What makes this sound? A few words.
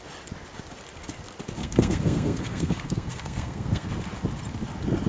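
horse hooves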